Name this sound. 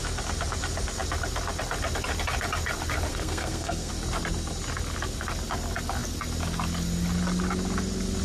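griddle cooking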